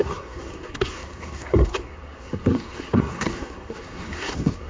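Cardboard packaging and papers being handled inside a shipping box: rustling and scraping with several short knocks, the loudest about one and a half and two and a half seconds in.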